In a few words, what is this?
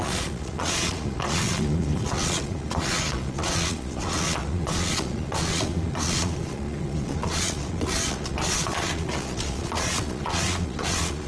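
blending stump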